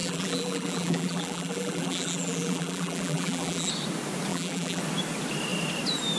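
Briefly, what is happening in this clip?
Small birds chirping, with scattered short calls and a few falling whistles, over a steady background hiss.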